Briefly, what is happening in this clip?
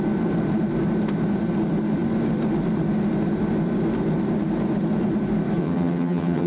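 A Boeing 737-200's Pratt & Whitney JT8D jet engines at low taxi power, heard from inside the cabin over the wing: a loud, steady rumble with a thin, steady whine above it.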